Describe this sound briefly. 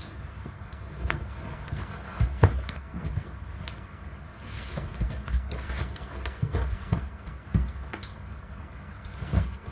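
Cardboard shipping carton being torn open and handled.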